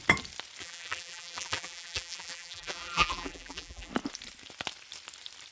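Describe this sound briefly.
A thump.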